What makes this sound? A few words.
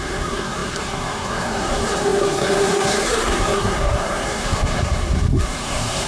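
quadcopter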